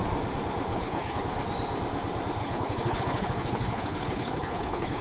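Motorcycle engine running steadily while the bike is ridden along, with road noise.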